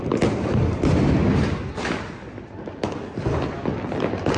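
Firecrackers going off: a series of bangs, the loudest about half a second in and ringing out, with smaller pops scattered after it.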